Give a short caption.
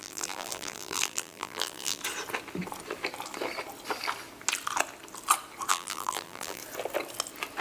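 Close-miked eating of fried chicken wings: crunchy bites and chewing with wet mouth sounds, irregular crackles all through.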